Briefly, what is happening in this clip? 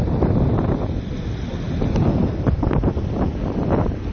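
Wind buffeting the microphone.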